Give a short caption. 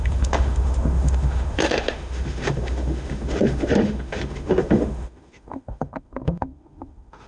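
Clicks, taps and knocks of hand tools and parts on a car door's sheet-metal inner panel.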